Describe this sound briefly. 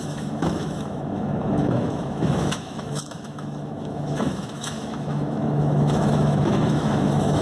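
Heavy cardboard cases of canned jack mackerel being handled and set down on a stack and on metal wire racks, with a few sharp knocks at irregular moments. Underneath is a steady factory machinery hum.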